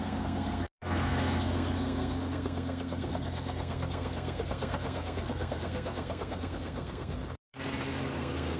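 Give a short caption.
Helicopter running, a steady engine hum with a fast, even rotor beat.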